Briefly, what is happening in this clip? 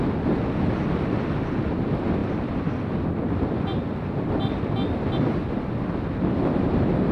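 Wind rushing over the riding camera's microphone, with a Yamaha Exciter 150 motorcycle's engine running beneath it at a steady cruise.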